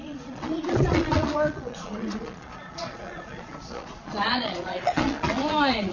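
Indistinct voices, the speech not made out, with a short knock or bump about half a second in.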